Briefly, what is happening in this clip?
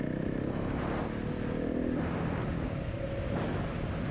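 KTM 690 Enduro's single-cylinder engine running under way, heard from on board the bike.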